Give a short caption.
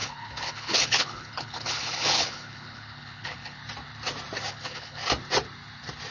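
A knife cutting and scraping into styrofoam insulation in short, irregular scratchy strokes.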